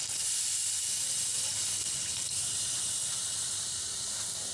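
Water poured from a steel vessel into a steel kadai of chicken curry: a steady splashing gush that cuts off abruptly near the end.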